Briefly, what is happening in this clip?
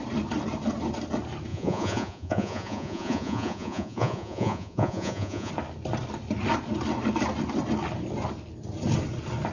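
Wooden spoon stirring and scraping butter and cornmeal in a copper pan, in repeated irregular strokes, as the mixture toasts over low heat.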